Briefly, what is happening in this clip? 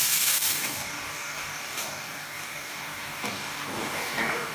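Blister vacuum thermoforming machine running through a forming cycle.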